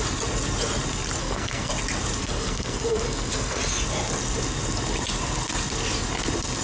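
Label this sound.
sizzling meat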